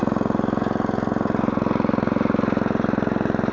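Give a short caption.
Small petrol engine of a walk-behind rotary tiller running steadily with an even, rapid firing beat as it tills the soil.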